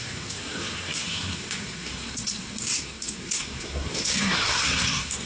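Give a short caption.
Protective masking film being peeled off small laser-cut 2 mm acrylic pieces by hand: irregular sharp plastic clicks and crackles.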